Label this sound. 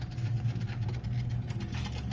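toaster timer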